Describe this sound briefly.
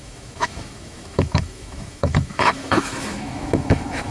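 Clicks and knocks of fingers pressing buttons and handling the trim of a Geely Galaxy E8's center console, about a dozen sharp ones scattered through.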